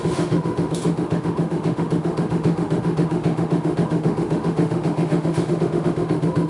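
CNY E900 portable computerized embroidery machine stitching a design, its needle going in a rapid, even rhythm over a steady motor hum.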